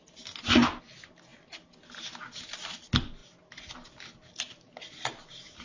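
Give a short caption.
A sheet of origami paper being folded and creased by hand: crinkling and rustling.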